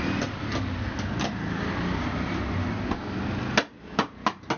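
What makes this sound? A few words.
motor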